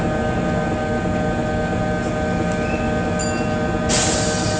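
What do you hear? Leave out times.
Kintetsu 2610-series electric train standing at the platform with its equipment humming steadily.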